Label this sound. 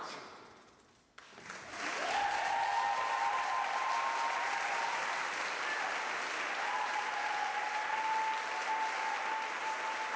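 applause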